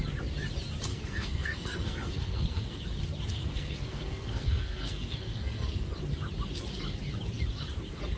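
Chickens clucking now and then in a poultry yard, over a steady low rumble.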